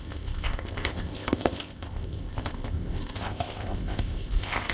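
Steady low rumble of a fishing boat at sea, with a faint even hum and scattered light knocks and clicks on deck.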